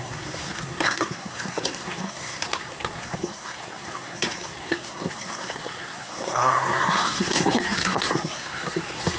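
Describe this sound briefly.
Scattered light knocks and water splashes from a bamboo fish basket being tipped over an aluminium pot of water.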